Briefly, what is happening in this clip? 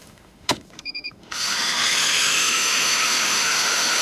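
Electric ice auger boring a test hole through early lake ice to check its thickness: a few sharp clicks.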